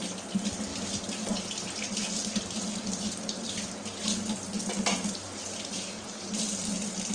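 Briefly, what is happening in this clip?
Tap water running steadily into a stainless steel kitchen sink as the basin is rinsed and scrubbed by hand, with a few short knocks.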